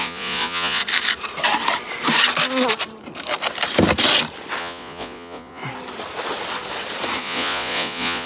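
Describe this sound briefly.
Honeybees buzzing around an open hive, a faint steady hum. A few louder bumps and rustles from the hive parts being handled break in.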